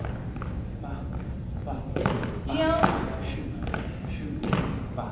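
Two swing dancers' shoes stepping and kicking on a hardwood floor as they dance jig kicks: a run of irregular thuds and taps ringing in a large hall.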